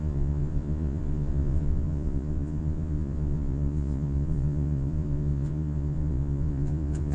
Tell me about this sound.
Soundscapes > Indoors
VEHInt-Samsung Galaxy Smartphone, CU Truck, Driving, Speeding Nicholas Judy TDC
A truck driving and speeding. Interior perspective
drive, interior, truck, Phone-recording, speed